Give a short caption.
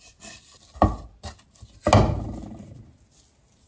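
Hands rubbing butter into flour in a ceramic bowl: a dry, crumbly rustling in repeated bursts, fainter as the mix is worked into a dough.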